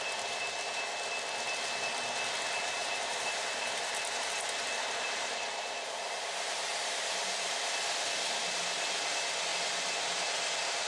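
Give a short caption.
O-gauge model trains running on three-rail track: a steady whir of electric motors and metal wheels rolling on the rails, with a thin high whine held throughout.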